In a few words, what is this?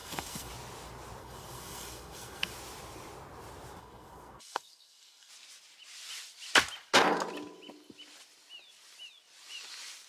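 wood knock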